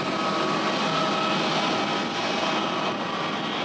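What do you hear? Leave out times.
Jet aircraft engines and auxiliary power units running on an airport apron: a steady whine of several tones over a broad rushing noise.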